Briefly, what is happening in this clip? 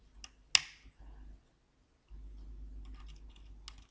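Multimeter probe tips clicking and tapping against components on a computer motherboard as they are moved between test points.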